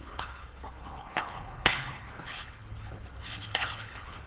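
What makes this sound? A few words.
knife on bowl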